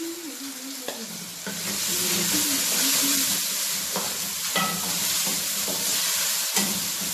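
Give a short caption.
Onion-tomato masala sizzling in hot oil in a pan while it is stirred with a spatula.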